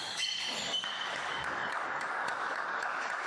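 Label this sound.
shoe squeak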